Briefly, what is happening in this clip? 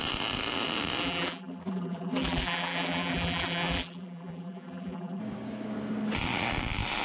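Wire-feed welder arc crackling in five short bursts, each a tack weld joining a mild-steel truss to a preheated cast-steel axle differential housing. A steady low hum continues between the bursts.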